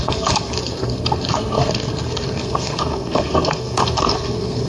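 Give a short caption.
Fatwood shavings burning in a metal pan, crackling with scattered sharp pops.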